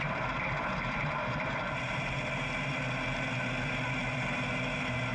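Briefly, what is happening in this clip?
Motorcycle engine running at a steady speed, mixed with wind noise on the action camera's microphone.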